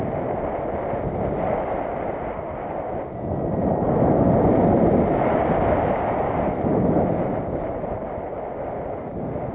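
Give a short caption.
Wind buffeting the microphone.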